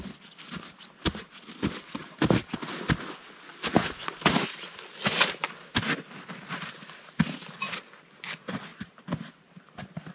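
Booted footsteps crunching in snow as a hiker climbs a steep trail, an uneven series of sharp crunches about one or two a second.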